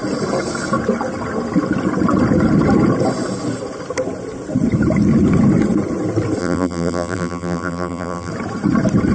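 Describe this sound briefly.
Scuba regulator breathing underwater: a short hiss of inhalation.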